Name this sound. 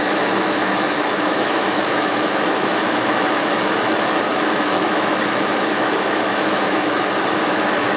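power feed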